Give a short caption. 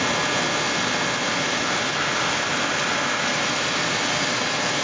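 Nitrogen rushing through a refrigerant line and out of its open end into a rag, a loud steady hiss: the line being blown out to flush debris and contamination after a compressor burnout.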